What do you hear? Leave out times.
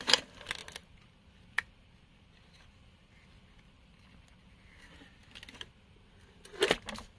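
A sheet of ice in a plastic tub being pried loose with a thin metal tool: irregular sharp cracks, clicks and scrapes as the tool works at the edge and the ice breaks free of the tub, some in quick clusters.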